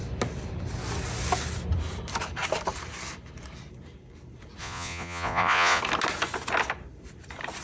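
Paper pages of a paperback picture book being turned by hand, rustling several times. The loudest rustle comes about five and a half seconds in.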